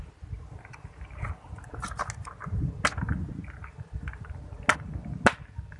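A cat chewing and tearing at food: irregular wet clicks and smacks, with a few louder sharp ones about two and a half, four and a half and five seconds in.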